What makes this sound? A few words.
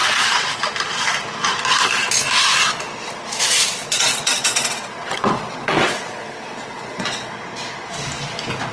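spaghetti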